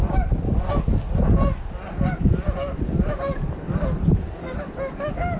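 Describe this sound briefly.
A flock of geese honking over and over, many short calls overlapping, with wind rumbling on the microphone underneath.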